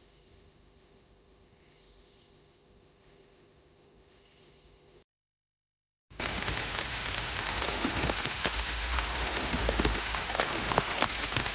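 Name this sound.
falling water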